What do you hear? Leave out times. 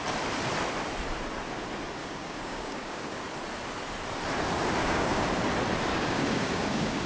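Steady rush of wind and sea waves.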